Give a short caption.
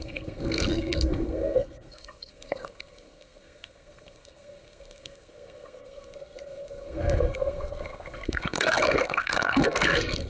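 Water sloshing and bubbling around an action camera held underwater while snorkeling.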